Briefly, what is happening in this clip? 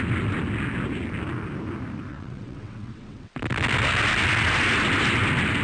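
Jet aircraft passing at high speed as a boom and roar.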